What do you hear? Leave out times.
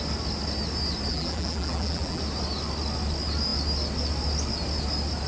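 Cicadas buzzing in a steady dense chorus.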